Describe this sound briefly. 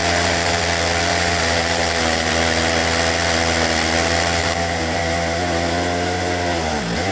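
Two-stroke chainsaw clamped in a homemade chainsaw mill, running at high revs while ripping lengthwise through a log.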